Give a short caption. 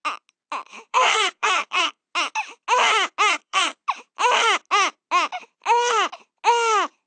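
A baby crying.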